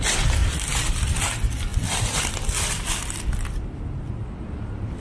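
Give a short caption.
Footsteps crunching through dry fallen leaves at a walking pace, each step a short crackling crunch.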